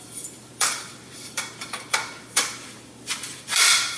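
Two metal crossbar sections of a backdrop stand knocking and clicking against each other as they are fitted together: a string of sharp clicks about every half second, the loudest one near the end ringing briefly.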